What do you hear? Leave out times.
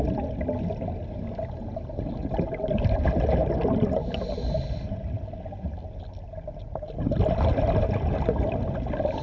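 Scuba diver breathing through a regulator underwater: a short hiss of inhalation.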